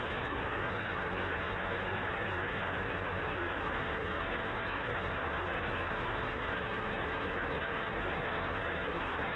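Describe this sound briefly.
Heli-Max 230SI quadcopter's electric motors and propellers, heard through its own onboard camera.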